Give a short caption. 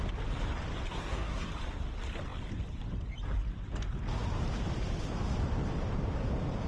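Strong wind buffeting the action camera's microphone over the rush and spray of water off the hulls of a Tornado racing catamaran sailing fast upwind.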